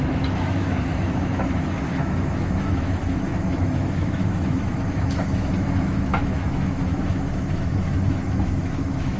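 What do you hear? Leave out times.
Class 465/9 Networker electric multiple unit running, heard from aboard its motor car.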